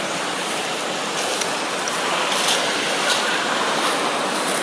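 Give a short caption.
Steady rushing outdoor background noise, even across low and high pitches, with a few faint high ticks and no animal calls.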